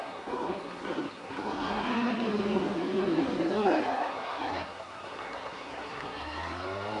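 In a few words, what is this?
truck engine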